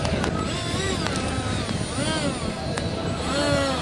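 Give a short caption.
Radio-control model jet's JetCat P-160SX turbine running in flight just after takeoff, a steady loud rushing jet noise.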